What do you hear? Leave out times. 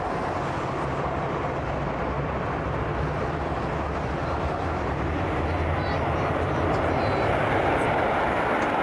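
Concorde's Olympus 593 turbojets at full takeoff power with the afterburners (reheat) lit during the takeoff roll.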